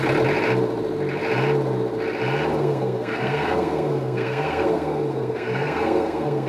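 Sailboat's inboard diesel engine running, revved up and down over and over at about one rise and fall a second. It sounds healthy now that its valves open properly after the pushrod and rocker repair.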